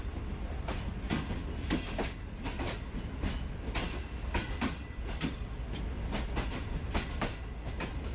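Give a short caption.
Express train wheels running over rail joints and points with a steady rumble and many sharp, irregular clicks, as the train runs into a station.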